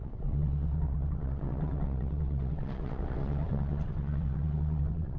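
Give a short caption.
Fishing boat's engine idling with a steady low hum while the boat drifts.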